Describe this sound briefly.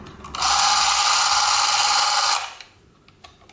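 Canon 518 SV Super 8 camera's electric motor and film-drive mechanism whirring.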